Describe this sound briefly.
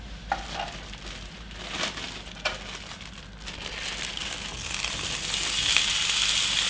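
Mixed ground meat sizzling in hot oil in a cast-iron skillet.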